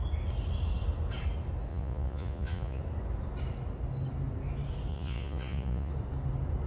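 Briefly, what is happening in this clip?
Steady insect chorus, a continuous high-pitched trilling like crickets.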